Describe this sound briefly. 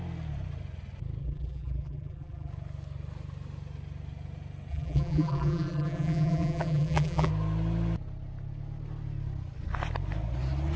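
A car's tyre rolling slowly over objects on asphalt, crushing them with several crackling crunches: a plastic pop tube toy and chocolate wafer bars.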